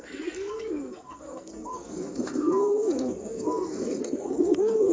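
Domestic pigeons cooing, a string of overlapping coos that rise and fall in pitch, getting louder about two and a half seconds in.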